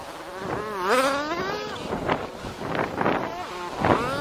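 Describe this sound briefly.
Small street motorcycle ridden hard around on beach sand, its engine revving up and down over and over.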